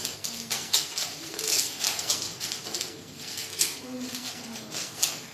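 Several 3x3 Rubik's cubes being turned quickly at once: a steady clatter of plastic clicks and rattles from the layers snapping round.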